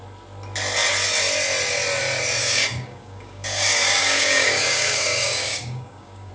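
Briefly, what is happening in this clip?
Parkside PDOS 200 C2 double bench grinder's induction motor running with a steady hum while a screwdriver is pressed against the spinning grinding wheel in about ten separate passes.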